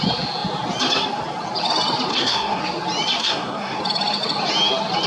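Small birds chirping: short rising chirps and quick trills, repeating about once a second.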